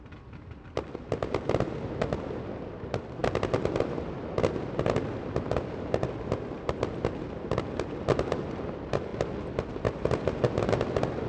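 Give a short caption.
Fireworks display.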